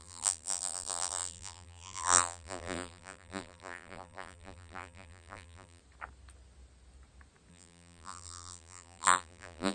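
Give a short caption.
A crisp meringue cookie bitten and chewed.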